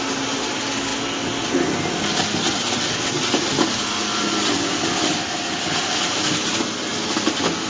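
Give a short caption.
Shark Lift-Away vacuum cleaner running, with a steady airflow hiss and a motor hum that wavers a little. A few short crackles are heard as it sucks up crunchy debris.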